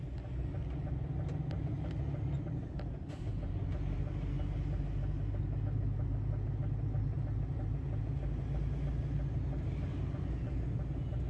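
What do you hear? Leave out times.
Tractor-trailer truck's diesel engine running steadily.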